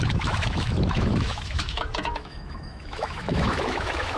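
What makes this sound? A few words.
water splashing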